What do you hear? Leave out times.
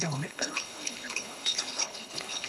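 A metal fork clinking and scraping against a plate while eating.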